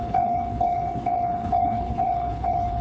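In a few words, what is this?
crossing bell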